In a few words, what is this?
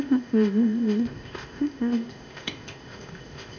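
person eating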